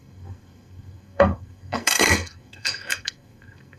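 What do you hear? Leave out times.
A plastic toy locomotive being taken apart by hand with a small screwdriver: irregular clicks, taps and short scraping rustles of plastic parts and small screws being handled.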